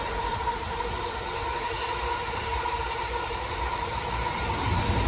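Container wagons of a long freight train rolling past on the rails: a steady low rumble of wheels with a thin, steady high tone over it. The train gets louder near the end.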